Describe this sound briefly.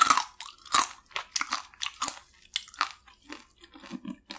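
Biting, crunching and chewing spicy marinated crab (yangnyeom gejang), with many sharp, irregular crackles in quick clusters.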